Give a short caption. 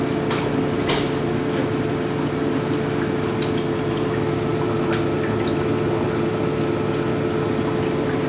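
Reef aquarium running: water trickling and dripping over a steady pump hum, with faint scattered ticks of drips.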